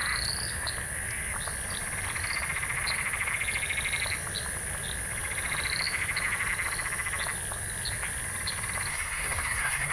Newington Armory, Sydney, NSW, Australien - Frogs
Frogs in the evening in a small area of wetland at the entrance of the Newingtomn Armory